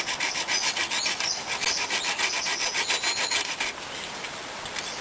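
Folding hand saw cutting a small notch into a thin wooden stick, in quick short back-and-forth strokes, about three or four a second. The strokes stop about four seconds in.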